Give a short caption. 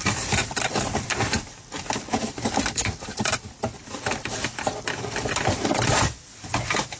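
Audi Q7 center-console plastic trim and MMI control panel being handled and pressed into place: irregular clicks, rattles and knocks.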